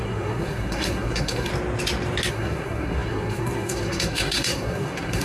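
Small plastic clicks and light rattles as a Beyblade spinning top is handled and fitted to its launcher, with a few sharper clicks near the end, over a faint steady hum.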